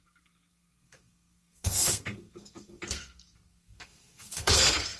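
Wooden eight-shaft loom at work: a clattering run of knocks from the loom frame about two seconds in, then near the end a heavy thud as the beater is pulled against the cloth to pack in the weft.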